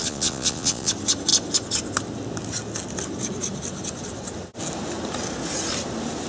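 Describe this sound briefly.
Knife blade scraping along the edge of a split bamboo half, shaving it sharp to make a fire-saw blade.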